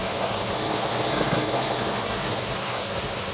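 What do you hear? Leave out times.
Wind buffeting the microphone over the steady wash of ocean surf, slowly swelling and easing.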